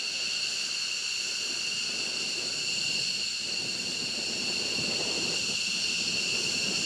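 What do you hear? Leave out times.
Twin-engine F-15E Strike Eagle jets taxiing. The engines give a steady, high-pitched turbine whine over a broad rumble.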